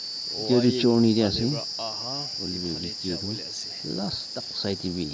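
A man talking, over a steady high-pitched chirring of insects in the surrounding vegetation.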